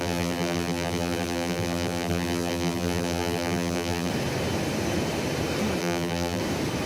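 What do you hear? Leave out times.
A swollen river rushing steadily, the full flow of water in flood.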